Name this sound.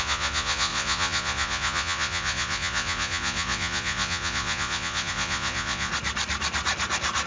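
hand sanding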